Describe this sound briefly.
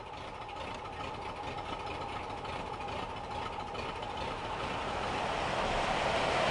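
Water gushing from a dam's outlet pipe into the river below.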